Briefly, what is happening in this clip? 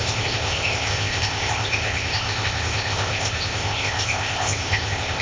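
Aquarium air stone bubbling steadily, with small pops and drips of bursting bubbles at the water surface, over a steady low hum.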